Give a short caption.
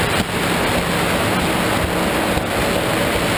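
Powerboat running fast: wind buffets the camera microphone and water rushes and hisses past the hull in a steady, loud noise.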